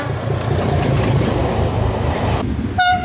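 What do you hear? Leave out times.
Train horns from several trains, edited one after another. The ČSD T 478.1 diesel locomotive T 478.1146 sounds two long blasts over its running engine. A passing train gives a shorter blast over engine and rail noise.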